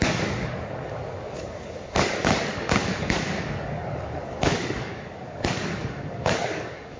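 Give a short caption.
Blank gunfire: irregular single rifle shots and short rapid machine-gun bursts.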